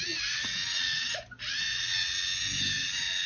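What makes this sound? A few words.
toy robot motor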